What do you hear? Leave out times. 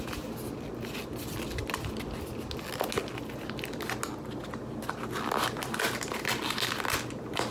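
Pokémon card blister packs being unwrapped by hand: plastic wrap crinkling and cardboard backing tearing in irregular crackles and rips.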